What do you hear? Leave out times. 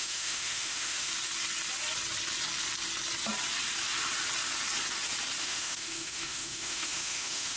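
Sliced cabbage, green beans and carrot hit hot oil in a wok and sizzle at once, a loud steady frying hiss. They are stir-fried with a metal spatula and ladle.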